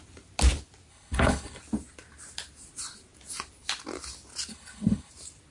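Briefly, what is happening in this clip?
Pokémon trading cards being handled and slid one by one off a stack onto a playmat: irregular soft flicks and rustles with scattered sharper card snaps.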